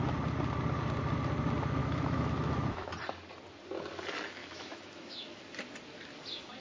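Motorcycle engine running steadily while riding on a gravel road; it stops abruptly about two and a half seconds in. A quieter outdoor background with a few short high chirps follows.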